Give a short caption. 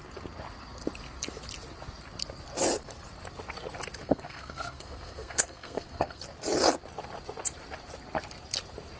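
A person eating thick noodles: three louder slurps spread through, with wet chewing and many small clicks and smacks in between.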